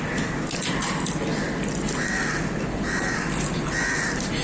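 A crow cawing several times in the background, short calls about a second apart, over faint clicks of fingers working rice in a steel bowl.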